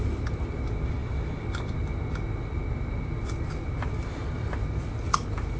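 Laptop power-adapter cord and plug being handled: a few faint, scattered clicks and rustles, the sharpest near the end, over a steady low hum and a faint high whine.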